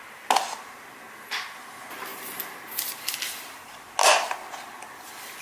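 Light clicks and taps of a clear plastic lid being handled and set on a cutting mat, with one sharp, louder click a little over three and a half seconds in.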